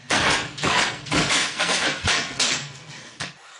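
Wooden pull-up bar rig banging hard as someone swings through fast reps on it: about seven loud knocks at roughly two a second, over a low hum that cuts off near the end.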